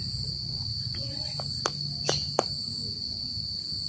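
A steady high-pitched insect drone, with a few sharp clicks in the middle stretch.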